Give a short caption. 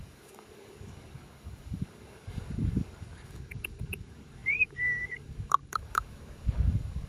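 Irregular low rumbling bumps of wind and handling on a handheld microphone.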